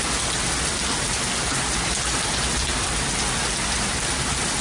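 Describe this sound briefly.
Heavy hurricane rain pouring through a tree canopy, with gusting wind and a dense patter of drops.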